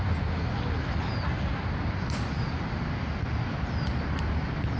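Outdoor ambience: a steady low rumble with a few sharp knocks scattered through it and faint, brief high chirps.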